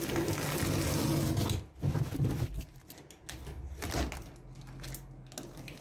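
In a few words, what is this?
cardboard box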